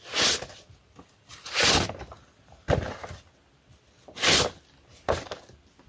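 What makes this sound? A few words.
shovel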